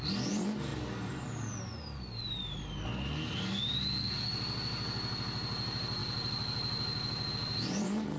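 Lifted Chevy Duramax turbo-diesel V8 truck with a big turbo being revved. A loud turbo whistle climbs high about half a second in and sinks as the revs drop. The engine is then held at raised revs for about four seconds with a steady whistle and a fast, even beat, and another quick rev near the end sends the whistle up again.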